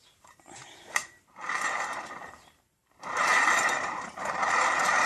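Swivel plate taken from a bar stool being turned by hand: a click, then two long spins of rolling, rubbing noise with a steady high-pitched whir through them, the second spin longer.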